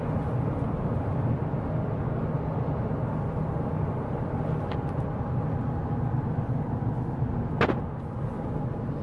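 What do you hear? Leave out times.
Steady road and engine noise inside a moving car's cabin, with a few sharp clicks.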